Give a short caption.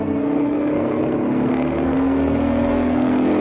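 A Formula Vee's air-cooled Volkswagen flat-four engine at racing revs, heard from the cockpit. The note climbs.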